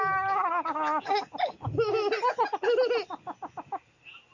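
A woman's drawn-out mock wail, sliding down in pitch, followed by a young girl laughing in quick repeated giggles that die away about four seconds in.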